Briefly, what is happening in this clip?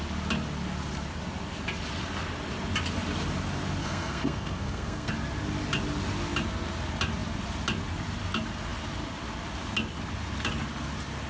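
Steel ladle stirring sweet potato balls in a wok of hot oil.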